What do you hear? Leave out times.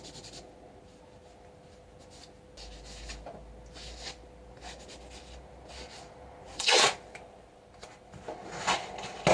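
Cordless drill running in three bursts, drilling holes through a ram's horn knife-handle scale.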